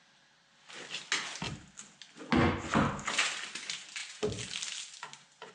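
A rusted sheet-metal trim strip on the rear load-floor edge of a Land Rover Discovery 1 is pried and pulled loose, giving a run of clanks, knocks and scraping. The heaviest thump comes near the middle, and another knock follows about a second and a half later.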